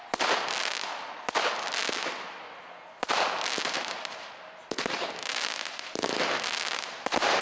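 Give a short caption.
Xplode Sunburn 49-shot consumer firework battery firing.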